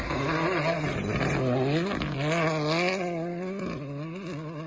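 Rally car engine running hard at high revs, its pitch rising and dropping as the throttle is worked through a gravel corner, loudest about two seconds in.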